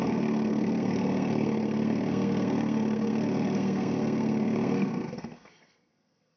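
Modified 1980 VW Scirocco's 16-valve four-cylinder engine idling loudly and unevenly through an open-header exhaust with a short turn-down pipe. It is switched off about four and a half seconds in and dies away within a second.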